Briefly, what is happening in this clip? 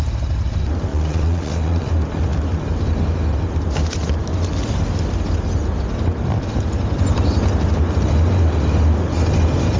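ATV engine running steadily under way on a rough trail, heard from on board.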